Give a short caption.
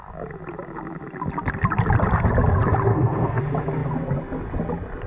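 Underwater sound from a scuba diver's camera.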